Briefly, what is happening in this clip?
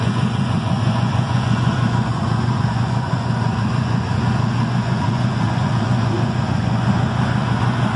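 1984 Ford Mustang's engine idling steadily, an even low-pitched pulsing with no change in speed.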